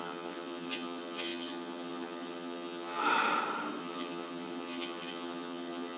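Light clicks of the cast metal pieces of a Hanayama Cast Coil puzzle knocking together as they are turned and slid by hand: one sharp click about half a second in, a few quick clicks soon after, and another small cluster about four and a half seconds in. A short soft breath sounds near the middle and again near the end.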